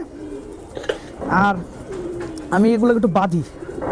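Domestic pigeons cooing. There is a short falling call about one and a half seconds in and a longer, wavering call near the end.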